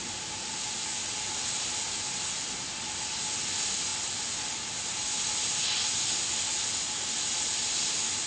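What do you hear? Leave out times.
Iwata HP airbrush spraying paint: a steady hiss of air that swells and eases slightly a few times as the trigger is worked.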